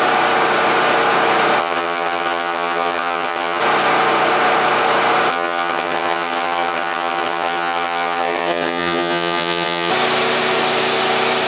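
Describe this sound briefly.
Firman P03501 portable generator running steadily.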